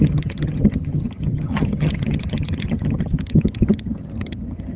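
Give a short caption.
Wind buffeting the microphone of a camera strapped to a walking Yorkshire terrier, with a steady low rumble. Rapid, irregular clicks and knocks come from the camera rig jostling with the dog's steps.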